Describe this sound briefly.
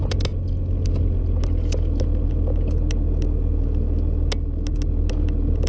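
A 1997 Dodge Ram's 5.9 Cummins diesel heard from inside the cab while driving.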